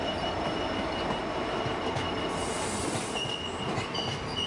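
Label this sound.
freight train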